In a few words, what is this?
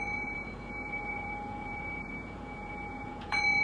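bell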